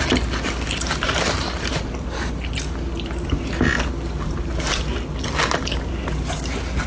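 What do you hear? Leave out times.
Chewing and crunching of fried, battered onion rings close to the microphone.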